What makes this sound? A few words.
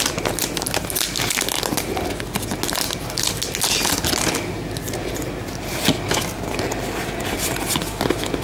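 foil wrapper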